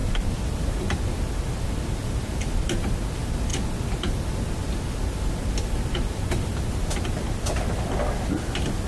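Small, irregular clicks and taps of hand tools working against the wiring and metal chassis of a vintage tube radio while a volume control is worked loose, about one or two clicks a second.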